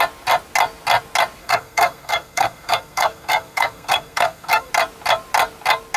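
Steady, even ticking, about three ticks a second, with a faint steady tone under it.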